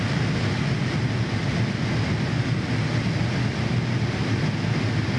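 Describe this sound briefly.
Steady rushing cabin noise inside a Boeing 787-8 in flight, heard at a window seat over the wing: the engines and the airflow over the fuselage.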